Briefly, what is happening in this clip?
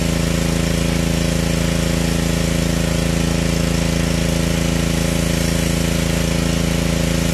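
Pressure washer running steadily with the hiss of its spray.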